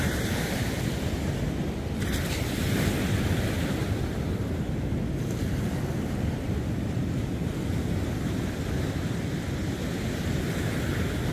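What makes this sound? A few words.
ocean surf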